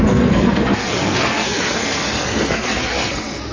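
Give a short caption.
Wind of a violent F4 tornado hitting a house with flying debris.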